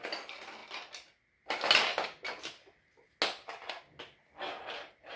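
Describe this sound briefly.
Wooden pieces of a marble chain-reaction construction set being handled, fitted together and set down on a wooden floor: irregular clicks, knocks and clatter with short pauses between.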